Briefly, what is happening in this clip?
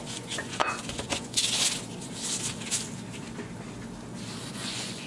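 Wooden rolling pin rolling puff-pastry dough studded with butter lumps on a floured wooden board: irregular back-and-forth strokes of rubbing and rolling noise with scattered sharp clicks and knocks.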